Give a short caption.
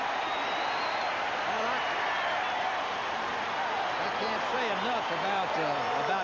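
Large stadium crowd cheering through a long gain by the home team: a steady wall of voices with individual shouts standing out.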